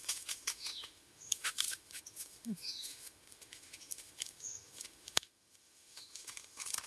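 Dry leaf litter rustling and crackling in short scattered rustles as hands pick mushrooms from the forest floor, with a few short high bird chirps and one sharp click about five seconds in.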